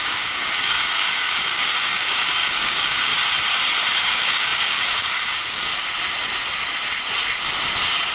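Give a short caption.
MAPP gas hand torch burning with a steady hiss.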